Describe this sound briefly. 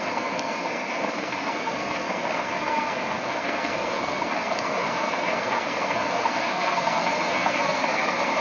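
Kubota DC108X combine harvester's diesel engine and threshing machinery running steadily under load as it cuts rice, growing steadily louder as it approaches.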